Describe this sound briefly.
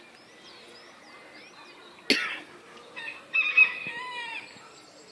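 Small birds chirping.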